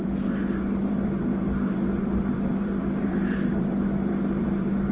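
Steady low background hum with faint noise, like an appliance or fan running in the room. A few very faint soft rustles are heard, with no distinct clicks.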